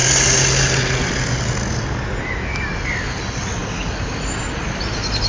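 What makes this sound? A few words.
birds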